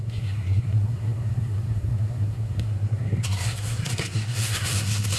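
Steady low hum throughout. From about three and a half seconds in, cardstock paper rustles and crackles as a folded paper box is picked up and handled, with a few small clicks.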